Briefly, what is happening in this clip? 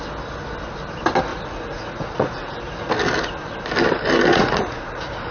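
Wooden blocks and boards handled on a wooden workbench.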